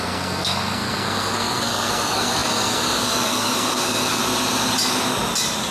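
An engine running steadily with a low hum, with three sharp knocks, one about half a second in and two close together near the end.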